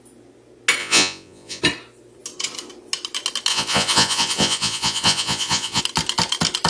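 A metal spoon stirring sugar and yeast into warm milk in a plastic measuring jug, ticking rapidly against the jug's sides at about five strokes a second from about two seconds in. A few separate taps come before the stirring.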